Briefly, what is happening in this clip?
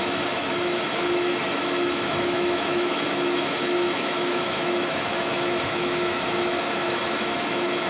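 Vutek UV-curable wide-format printer running as it prints on a rigid sign board: a loud, steady machine whir with a tone that pulses on and off at an even rate.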